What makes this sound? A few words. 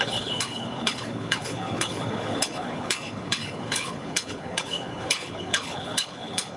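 spatula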